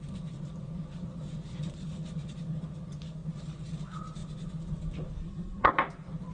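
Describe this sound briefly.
Light kitchen handling as salt and dried herbs go into a marinade bowl: scattered small clicks and scratches.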